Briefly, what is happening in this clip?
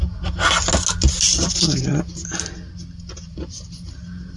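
Hands working kraft cardboard and double-sided tape: the tape's backing being peeled, card rustling, and scattered sharp taps as pieces and a clear acrylic block are set down on a cutting mat.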